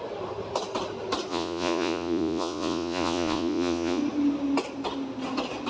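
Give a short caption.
Seibu 4000-series electric train arriving at a station platform and braking to a stop. Its wheels clack over the rail joints, and a whine falls steadily in pitch as it slows.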